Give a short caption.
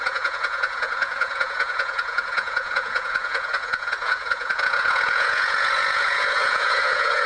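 Truck engine running and revving as it works through deep mud, its pitch wavering up and down.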